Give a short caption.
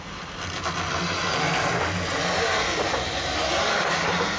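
Skin-cutting tool drawn along a ski's edge, slicing off the excess of a Colltex climbing skin.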